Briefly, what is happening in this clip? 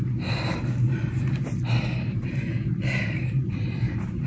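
A woman breathing hard through her mouth from the exertion of lunges.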